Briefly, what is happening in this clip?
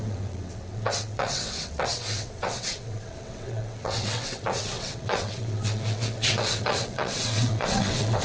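Chalk writing on a blackboard: a quick run of short scratching strokes and taps as symbols are written out.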